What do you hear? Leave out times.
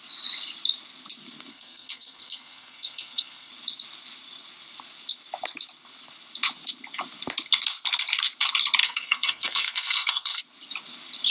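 Bursts of rapid clicks and taps from computer keyboard typing and mouse clicking, heard through a voice call.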